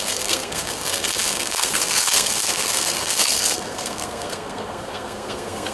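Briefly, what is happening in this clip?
Rustling and crinkling of suit cloth and its wrapping being handled and unfolded.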